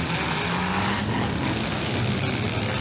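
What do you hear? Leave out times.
Engines of several compact demolition derby cars revving hard at once, their pitch repeatedly rising and falling, with knocks of metal on metal as the cars collide.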